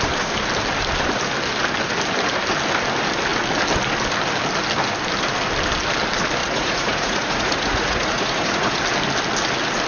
Raining outside, under a porch roof.
nature, outside